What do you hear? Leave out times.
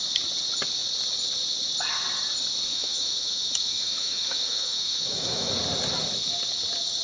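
Steady, high-pitched chorus of insects, unbroken throughout, with low voices murmuring a few times beneath it and a couple of faint clicks.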